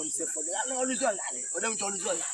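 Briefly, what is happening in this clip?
Steady high-pitched chirring of night insects, heard under men's voices talking in bursts.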